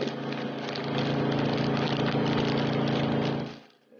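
Thin clear plastic wrap crinkling and rustling as it is handled and folded around soft dough, stopping shortly before the end. A steady low hum runs underneath.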